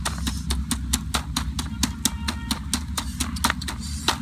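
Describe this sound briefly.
Wooden pestle pounding in a small bowl.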